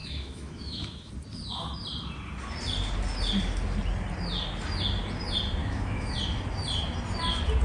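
A small bird chirping over and over, short falling chirps at about two a second, with a faint low rumble underneath that grows louder near the end.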